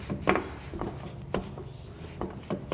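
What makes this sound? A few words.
clicks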